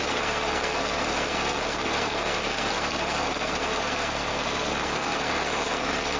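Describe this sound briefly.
Wood-Mizer portable band sawmill running and sawing through a log, a steady mechanical drone with a hiss.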